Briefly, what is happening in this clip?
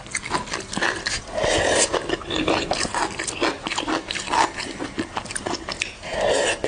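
Close-up eating sounds: chewing mouthfuls of sauce-mixed rice, with wooden chopsticks clicking and scraping against a stainless steel bowl.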